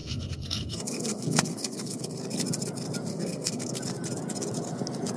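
A knife scraping the scales off a small fish in quick, light scratching strokes that come again and again.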